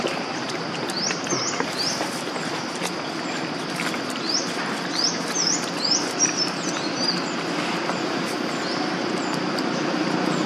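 Outdoor ambience with small birds giving short, high, upward-sweeping chirps here and there. Underneath is a steady low drone that grows louder near the end.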